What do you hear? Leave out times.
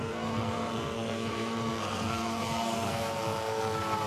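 Radio-controlled aerobatic model plane's engine and propeller droning, its pitch shifting gently as the plane manoeuvres.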